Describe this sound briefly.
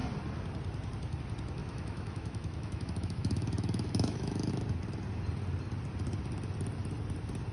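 Road traffic moving through a flooded street.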